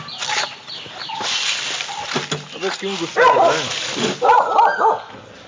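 A dog barking: a bark about three seconds in, then three quick barks in a row near the end.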